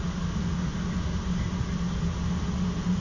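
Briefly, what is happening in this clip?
Steady cockpit noise of an airliner taxiing slowly at idle thrust: a continuous low rumble with a faint steady hum above it.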